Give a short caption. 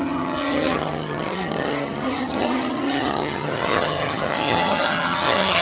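Engine and propeller of a 35% scale Aeroworks Extra 260 radio-controlled aerobatic plane in flight.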